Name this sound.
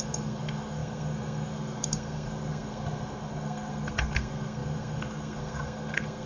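computer mouse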